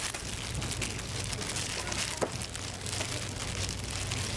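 Hotteok frying in oil on a flat griddle: a steady sizzling hiss with fine crackles, and one sharper click about two and a half seconds in, over a steady low hum.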